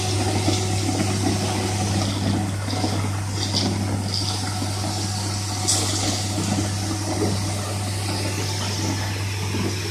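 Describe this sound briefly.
Wet-spray cellulose insulation rushing out of a hose nozzle in a steady hiss, over a steady low hum.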